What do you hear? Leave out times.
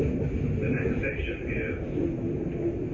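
Detroit People Mover train running on its elevated steel-rail guideway: a steady rumble of wheels on rail.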